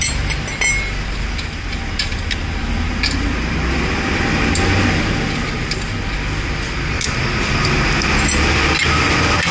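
Scattered light metallic clicks and clinks from wheel nuts being spun off a car's steel wheel studs by hand and the wheel brace being set on a nut. The clicks grow louder and closer together in the last few seconds, over a steady low rumble.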